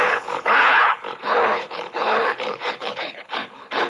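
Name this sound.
animal growl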